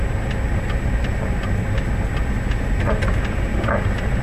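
Steady low rumble of a car on the move, road and engine noise, with two short, louder sounds near the end.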